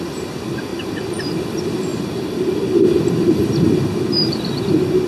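Outdoor background noise: a low rumble with a few faint, short bird chirps scattered through it.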